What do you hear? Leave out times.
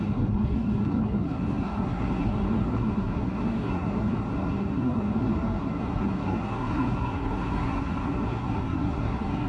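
Air rushing over the canopy and airframe of a Swift S-1 aerobatic glider during aerobatic manoeuvres, rising and falling with airspeed.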